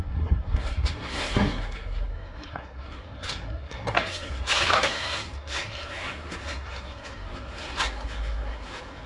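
Large expanded-polystyrene (styrofoam) insulation boards being handled and stacked: a few irregular scraping, rubbing sounds, the longest about four seconds in, over a low steady rumble.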